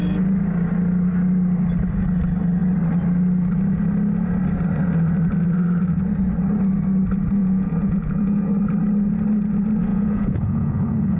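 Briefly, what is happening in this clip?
Motor vehicle engine running steadily on the move, a constant drone with low road rumble.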